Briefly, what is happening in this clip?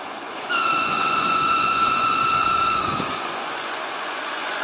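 EP1M electric locomotive approaching with a passenger train, giving a steady rush of running noise.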